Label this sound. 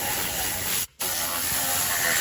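steam cleaner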